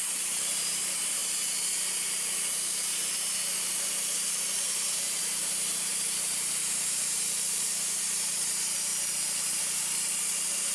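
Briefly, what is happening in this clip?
Wood-Mizer LT40 portable band sawmill sawing lengthwise through a maple log: the mill's engine running steadily under load while the band blade cuts, with a constant high hiss from the blade and sawdust.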